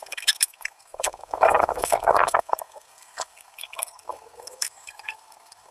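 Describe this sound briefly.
Light metallic clinks, rattles and scrapes of small hardware being fitted by hand to a thin sheet-metal drum.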